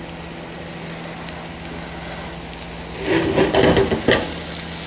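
Chicken breasts sizzling faintly in a hot skillet. A bit past three seconds in comes a short clatter of several quick knocks from the metal kitchen tongs, lasting about a second.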